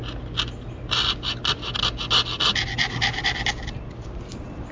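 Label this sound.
coping saw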